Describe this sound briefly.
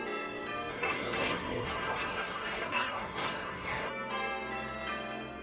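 Church bells rung in changes from the tower: a full peal of bells striking one after another in an even, unbroken rhythm, each stroke ringing on.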